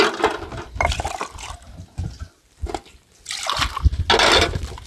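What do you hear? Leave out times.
Dishes being washed by hand: water splashing and running off a metal tray, with irregular clinks and clatters of metal cups and plates being rinsed and stacked.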